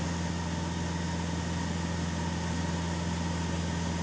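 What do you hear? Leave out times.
Cabin noise of a light aircraft in level flight: a steady, deep engine drone under an even rush of airflow, unchanging throughout.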